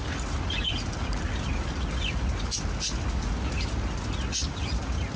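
Birds chirping, with short high-pitched calls every second or so, over the steady patter of rain.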